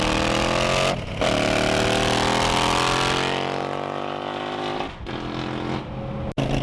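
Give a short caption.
Suzuki TL1000R V-twin motorcycle accelerating hard through the gears, heard from a following car: the engine note rises in pitch and drops back at each shift, again and again.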